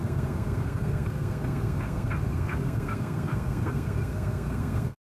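Steady low, engine-like background rumble with a few faint soft ticks in the middle; it cuts off abruptly to silence near the end.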